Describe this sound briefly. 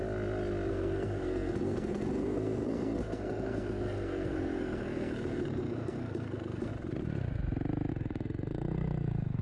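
Dirt bike engine running on the trail, its revs rising and falling.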